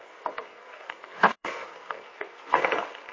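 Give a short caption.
Hailstorm heard through a security camera's microphone: a steady hiss of rain and hail.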